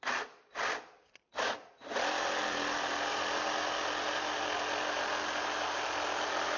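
Jigsaw blipped on three times in short bursts, then running steadily from about two seconds in as it cuts through a stack of plywood boards.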